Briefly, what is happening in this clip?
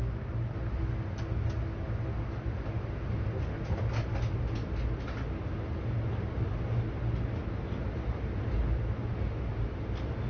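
Express passenger train running: a steady, loud low rumble from the coach rolling along the rails.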